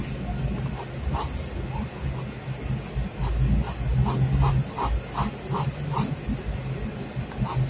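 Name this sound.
pen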